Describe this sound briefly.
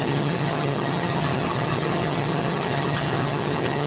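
A dishwasher running: a steady, even hum and hiss that does not change, with a few faint clicks over it.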